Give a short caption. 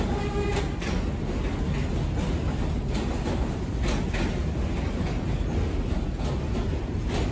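An NYC Subway D train of R68 cars passing on elevated track without stopping: a heavy, steady wheel rumble with quick clickety-clack over the rail joints.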